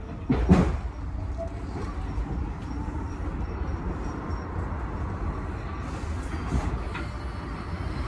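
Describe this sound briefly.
R46 subway car pulling away from a station, its motors whining upward in pitch as it gathers speed.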